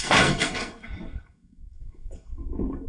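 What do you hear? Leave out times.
A Panini Immaculate hobby box being handled on a table.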